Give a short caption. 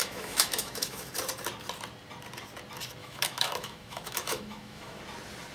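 Ania 5 filmstrip projector being wound on to the next frame.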